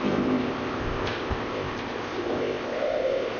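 A pause in speech filled by a steady hiss of room noise, with a few faint clicks.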